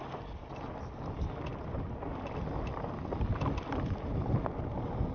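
Wind noise on the microphone of a mountain bike riding fast down a dirt trail, with tyre noise and short clicks and rattles from the bike over bumps, growing louder toward the end.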